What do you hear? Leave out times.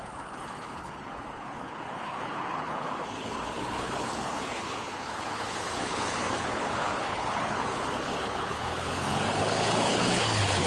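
Cars driving off and passing one after another, their engines accelerating and fading.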